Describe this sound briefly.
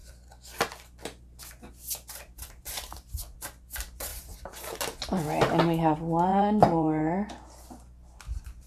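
Tarot and oracle cards being shuffled and laid down on a table, a steady run of quick snaps and taps of card stock.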